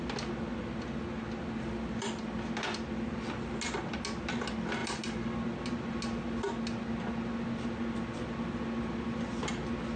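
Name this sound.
engine block handling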